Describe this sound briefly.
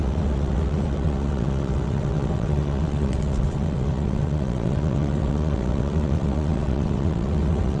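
Heavy truck's diesel engine and road noise droning steadily inside the cab at highway speed.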